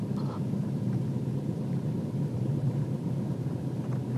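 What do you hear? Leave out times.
Light single-engine plane's piston engine idling with the propeller turning, heard inside the cockpit during the landing roll-out: a steady low drone.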